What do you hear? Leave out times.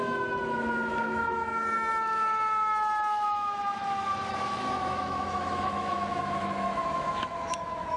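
Federal Q2B mechanical siren on a fire truck winding down.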